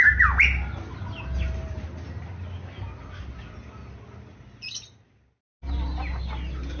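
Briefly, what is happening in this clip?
Caged pitohui (cucak emas papua) calling in rapid runs of short, loud, up-and-down whistled notes.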